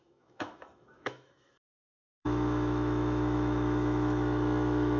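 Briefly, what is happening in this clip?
Nescafé Dolce Gusto capsule coffee machine: three light clicks as the machine is handled.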